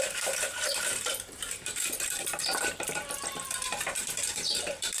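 A churning stick (mathani) twirled by hand in a small metal pot, rattling and clicking quickly against the pot's sides as curd and sugar are churned into lassi.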